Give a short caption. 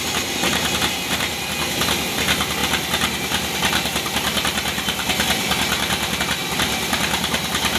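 Band sawmill running steadily, its motor and band blade turning.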